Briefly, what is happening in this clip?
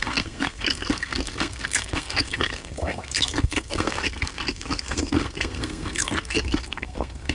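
Close-miked chewing of crispy fried food: a dense, steady run of crunches.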